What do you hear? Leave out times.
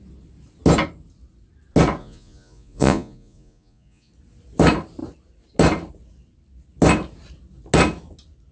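Sledgehammer blows on glowing hot steel from a breaker chisel bit, laid on a small anvil, as a blade is hand-forged.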